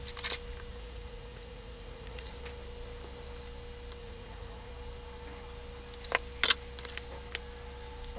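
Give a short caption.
Scattered light clicks and taps from a stripboard and soldering iron being handled while wire jumpers are soldered on, over a faint steady hum.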